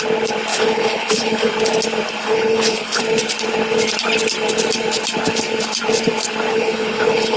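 Chef's knife thinly slicing a head of green cabbage on a plastic cutting board: irregular crisp cuts with the blade tapping the board about two times a second. A steady low hum runs underneath.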